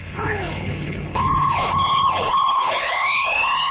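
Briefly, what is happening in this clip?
Fire-truck siren over a low engine rumble.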